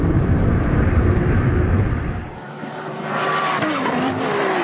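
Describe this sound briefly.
Tuned Audi TT RS's turbocharged five-cylinder engine at full throttle in a drag launch, its pitch climbing and dropping back at each gear change.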